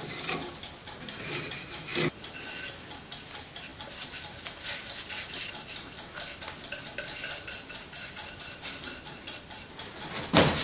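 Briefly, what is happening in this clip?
Glue-up handling sounds on a workbench: light clicks and scrapes of wooden parts and a glue stick against a cup and dowel ends.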